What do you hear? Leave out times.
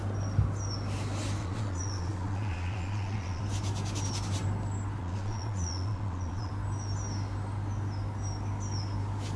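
Small bird chirping again and again in short high chirps over a steady low hum.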